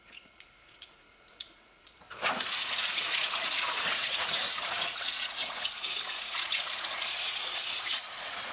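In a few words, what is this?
knife, water tap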